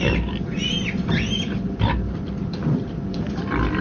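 Young piglets squealing: short, high, arching squeals, about three of them in the first second and a half and a few more later, over a steady low hum.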